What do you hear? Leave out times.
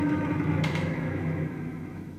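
String quartet holding low bowed notes.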